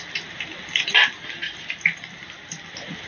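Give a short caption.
Tandoori-marinated chicken leg pieces sizzling in hot oil in a steel kadai.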